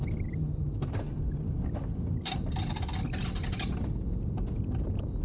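Rail-guided bobsled ride car running down its steel-tube track: a steady low rumble of the wheels on the rails, with a louder rattling scrape for about a second and a half midway.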